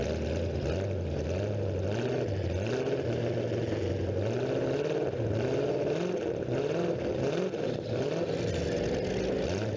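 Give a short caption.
Demolition derby car's engine barking through open exhaust stacks poking up through the hood, revved up and dropped again over and over as the car accelerates and backs off.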